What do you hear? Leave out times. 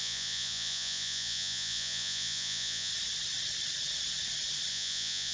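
Steady chorus of insects, a continuous high buzzing drone that holds level throughout.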